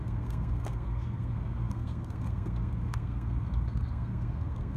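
Two dogs gnawing and crunching dried calf shin bones: irregular sharp cracks of teeth on bone, over a steady low hum.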